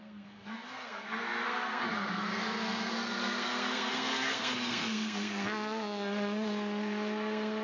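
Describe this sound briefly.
Škoda Fabia R2 rally car's 1.6-litre four-cylinder engine running at high revs over several passes. The pitch stays high and steady for long stretches.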